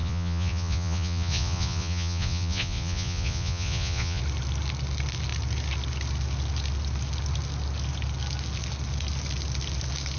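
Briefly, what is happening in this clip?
Fish sizzling in a pan over a small wood fire, a steady crackling hiss with scattered sharp pops, over a steady low rumble.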